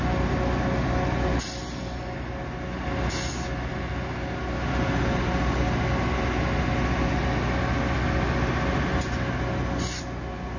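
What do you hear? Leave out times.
Caltrain F40PH diesel locomotive idling with a steady engine drone while the train stands at the platform.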